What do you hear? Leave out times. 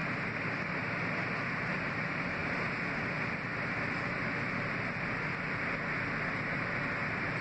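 Kawasaki R160B subway train with Siemens propulsion running at steady speed, heard from inside the car. A constant rush of wheel-on-rail and air noise with a faint steady hum underneath.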